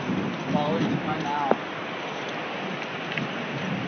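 Wind on the microphone, a steady rushing noise, with brief faint voices in the first half and a single sharp click just under halfway through.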